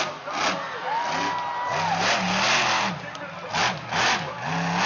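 Stone Crusher monster truck's supercharged V8 revving hard in repeated bursts, its pitch climbing and dropping several times, with a crowd cheering.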